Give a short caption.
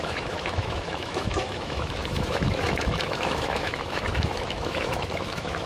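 Wooden spoon stirring thick, simmering chicken curry in a large aluminium pot: wet sloshing and bubbling with scattered knocks and scrapes of the spoon against the pot.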